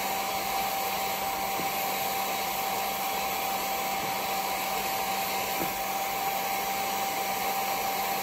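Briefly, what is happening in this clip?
Handheld hair dryer running steadily: a rush of blown air with a constant steady whine.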